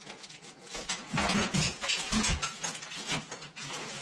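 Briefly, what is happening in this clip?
Drywall stilts being strapped on: irregular knocks and clicks from the stilt frames and strap buckles.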